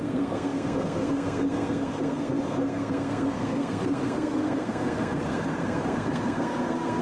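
Nagoya Municipal Subway 3000 series electric train running along the track: a steady rumble of wheels on rail with a low steady hum. A fainter, higher whine joins about four and a half seconds in.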